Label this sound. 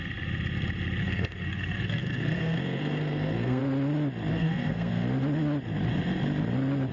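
motorcycle engine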